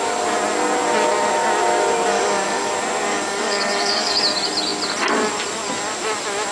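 Mason bees buzzing in flight around their nesting tubes: a steady, wavering hum. A brief click about five seconds in.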